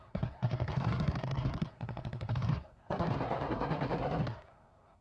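Soviet bipod-mounted light machine gun firing long bursts of rapid automatic fire, then a short burst near the end.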